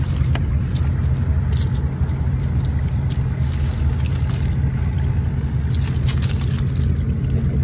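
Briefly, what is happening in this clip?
An engine running steadily with a low hum.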